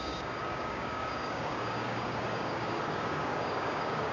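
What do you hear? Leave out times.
Steady drone of a ferry's engine-room machinery, growing gradually louder.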